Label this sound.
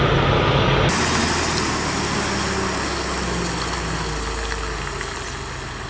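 truck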